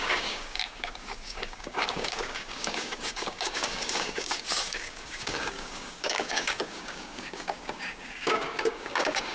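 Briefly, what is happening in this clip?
Irregular metal clicks and knocks as a battery cable and its clamp are handled and fitted onto the terminal of a new heavy-duty tractor battery.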